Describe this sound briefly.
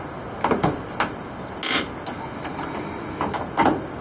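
Metal reloading press being cycled by hand while loading 44-40 cartridges: a run of sharp clicks and clunks from the handle, ram and shell plate.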